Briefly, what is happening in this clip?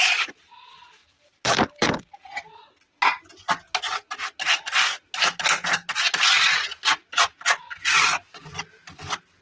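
Hand rubbing hard along a wooden strip in quick back-and-forth strokes, a rough scratching sound that comes in runs of strokes with short pauses between them.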